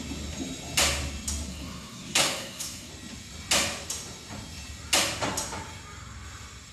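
Four pairs of short scraping strokes, like something being rubbed or scrubbed back and forth. The pairs come about a second and a half apart, over a low steady hum.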